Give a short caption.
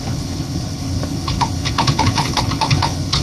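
Computer keyboard keys tapped faintly to step the text cursor down through a file.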